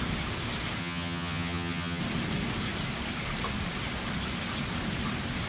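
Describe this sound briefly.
Steady rain falling during a thunderstorm, an even hiss over a low background rumble.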